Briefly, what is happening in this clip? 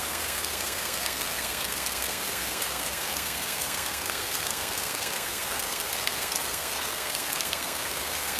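Steady rain, an even hiss with faint scattered drop ticks that holds at one level throughout.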